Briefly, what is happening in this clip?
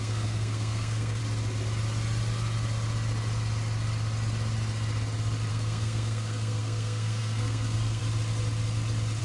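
Gasoline plate compactor, a 200-pound machine with a 20-inch plate, running steadily as it vibrates over crushed-rock fill, packing the gravel down. A loud, steady low drone that does not change.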